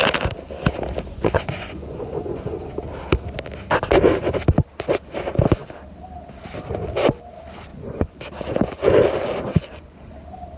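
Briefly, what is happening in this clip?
A 16 kg kettlebell being lifted in repeated reps.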